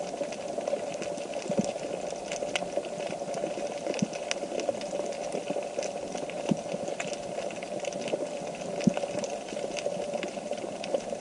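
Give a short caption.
Underwater ambience picked up through a camera's waterproof housing.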